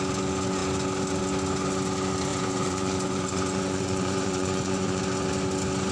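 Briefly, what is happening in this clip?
Motor-driven groundnut (peanut) cleaning machine running steadily with a constant hum, separating soil and debris from the peanuts.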